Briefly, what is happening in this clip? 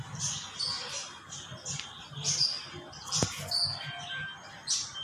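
Small birds chirping over and over in short, high calls, over a low hum.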